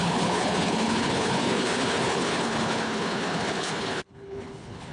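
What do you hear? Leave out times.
Diesel railbus of ÖBB class 5081 running past close by, its engine and running noise loud and steady, easing slowly as it pulls away.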